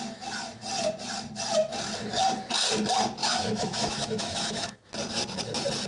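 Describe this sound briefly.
Hand hacksaw cutting through a 1-inch by 2-inch mild steel bar held in a vise, in quick back-and-forth rasping strokes.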